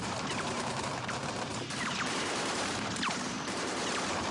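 Battle gunfire: a dense, unbroken fusillade of rapid shots, with several short whistles falling in pitch over it.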